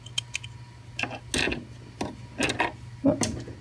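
Small plastic dollhouse accessories being set down on a toy bathroom sink: a string of light, separate clicks and taps. Near the end there is a brief clatter as the tiny toy perfume bottle slips.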